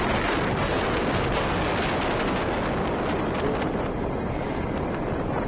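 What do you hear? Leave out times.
Steady wind noise buffeting the microphone of a rider on a moving Honda Activa 6G scooter, over road and traffic noise.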